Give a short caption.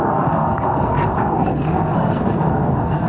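Dirt bike engine running while riding, its throttle held fairly even with no sharp revs.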